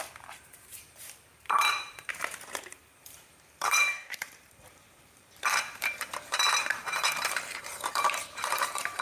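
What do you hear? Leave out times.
Plastic spoon and hard-boiled eggs knocking and scraping against a bowl as the eggs are rolled in red food colouring.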